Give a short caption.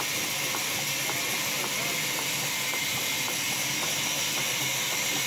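Large sawmill log band saw running, a loud, steady hiss with faint ringing tones and a patter of fine ticks.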